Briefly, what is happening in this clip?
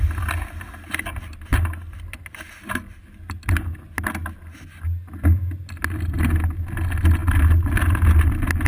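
Wind buffeting and road rumble on a seat-post-mounted GoPro as a road bicycle rides along a city street, a loud, steady low roar.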